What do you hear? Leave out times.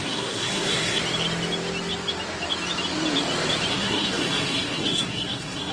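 A flock of small caged birds chirping, a steady chatter of many short high chirps over a low background hum.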